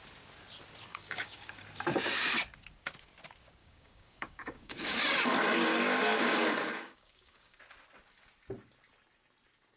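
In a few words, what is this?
cordless drill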